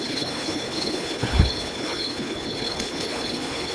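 Night insects calling: one chirps in short high trills repeating about every half second over a steady high insect whine, with running stream water underneath. A single low thump about one and a half seconds in.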